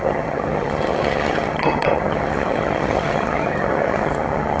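Two quick, sharp clicks of kitchenware knocking together, a little over one and a half seconds in, over a steady background hiss.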